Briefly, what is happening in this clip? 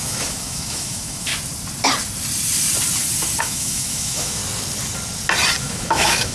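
Thick beef curry sizzling in a wide metal pan as a wooden spatula stirs it.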